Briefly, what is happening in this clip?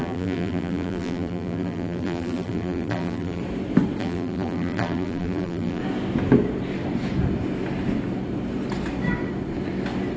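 Scattered light taps, knocks and crunches at irregular intervals as stiff, rigidized ceramic fiber blanket is packed by hand into a sheet-steel forge box. A steady low hum runs underneath.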